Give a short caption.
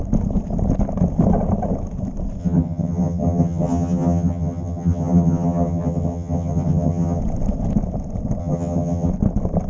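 Mountain bike descending a rough dirt trail at speed: a continuous rattle and clatter of the frame, chain and tyres over roots and stones, over a heavy low rumble.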